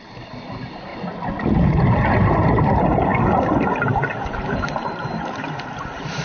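Underwater sound of a scuba diver's exhaled bubbles from the regulator: a loud gurgling rush of bubbles lasting about three seconds, starting near one and a half seconds in, then a lower steady wash with a faint hiss near the end.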